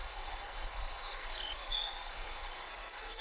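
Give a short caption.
Eastern meadowlark singing.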